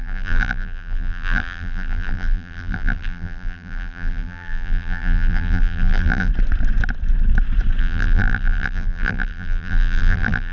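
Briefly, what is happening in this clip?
Scott Genius full-suspension mountain bike ridden fast downhill on a wet dirt trail. Wind buffets the camera microphone and the tyres rumble over the ground, with frequent sharp knocks and rattles from the bike.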